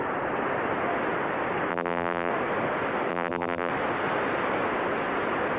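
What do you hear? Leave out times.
Whitewater rapid rushing steadily: a constant, loud roar of river water pouring over rocks and through big waves.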